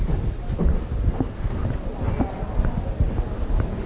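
Footsteps on a hardwood floor, about two steps a second.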